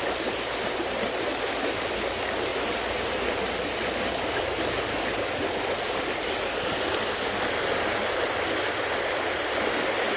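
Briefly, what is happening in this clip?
Steady rushing of running water.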